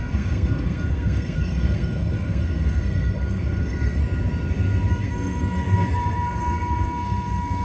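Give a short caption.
Freight train of tank cars rolling past: a steady rumble of wheels on rail.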